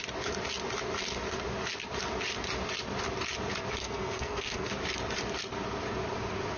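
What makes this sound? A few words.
salt container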